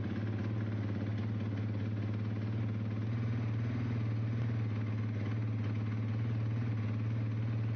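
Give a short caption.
KTM 450 SX-F single-cylinder four-stroke motocross engine running through an FMF slip-on exhaust.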